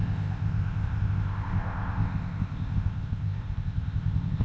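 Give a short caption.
Motorcycle engine running at low speed as the bike slows and rolls in.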